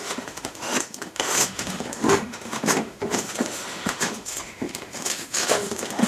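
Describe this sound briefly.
Taped cardboard shipping box being opened by hand, its packing tape slit with a box cutter and the flaps pulled apart: an irregular run of scraping, rustling and crackling noises.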